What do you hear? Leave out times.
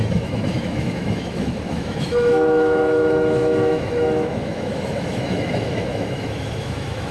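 A train approaching and passing.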